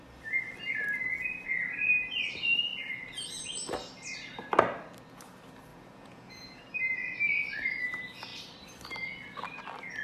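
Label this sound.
bird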